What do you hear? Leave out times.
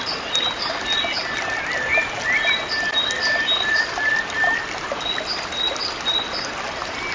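Steady rush of a small waterfall spilling into a rocky river pool.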